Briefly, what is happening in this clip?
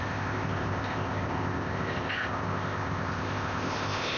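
Street traffic noise.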